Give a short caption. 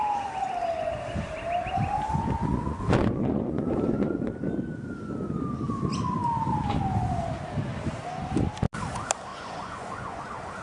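Emergency vehicle siren wailing, slowly rising and falling in pitch, over street traffic noise. Late on, a car passes close by, the loudest moment.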